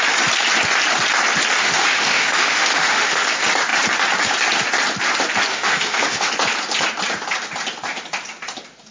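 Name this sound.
applause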